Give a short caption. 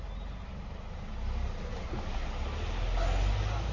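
A truck's diesel engine runs as a low rumble heard from inside the cab while the truck rolls along.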